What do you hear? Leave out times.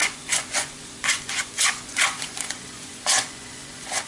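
Palette knife scraping and dabbing acrylic paint onto a paper journal page.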